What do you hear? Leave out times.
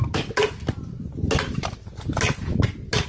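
Dry firewood branches being chopped with a hatchet and broken up.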